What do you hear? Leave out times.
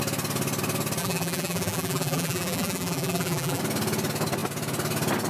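Outrigger bangka boat's engine running steadily at cruising speed, with the rush of water and wind beneath it.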